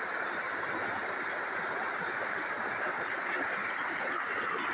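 Steady rush of floodwater pouring over the lake's overflow, a loud, even roar of turbulent water.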